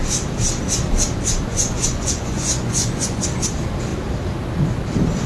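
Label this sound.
paintbrush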